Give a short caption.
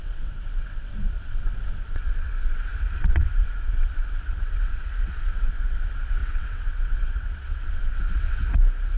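Wind rumbling on the microphone with water rushing past a sailboat's hull under way.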